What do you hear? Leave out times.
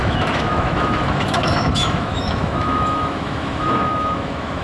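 Komatsu PC200LC hydraulic excavator running while its bucket handles broken concrete.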